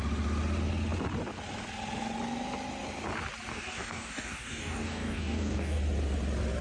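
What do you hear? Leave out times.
Motorcycle engine running while riding, with wind buffeting the microphone as a heavy low rumble.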